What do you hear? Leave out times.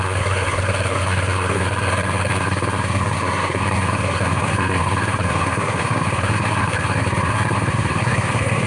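Motor of a wooden river boat running steadily while the boat is underway, a constant low engine hum.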